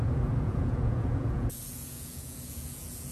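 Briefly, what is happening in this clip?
A paint spray gun hissing in two bursts of spraying.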